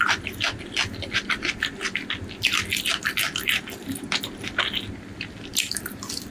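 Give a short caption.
Close-miked eating of chicken liver and gizzard curry with rice: wet chewing, lip smacks and the odd crunchy bite in an irregular stream.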